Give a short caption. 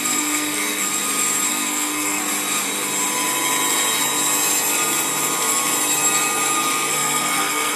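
Bandsaw running and cutting through a wooden cricket bat handle: a steady motor hum with the hiss of the blade in the wood.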